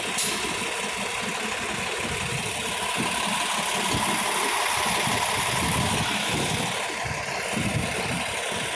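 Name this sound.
bus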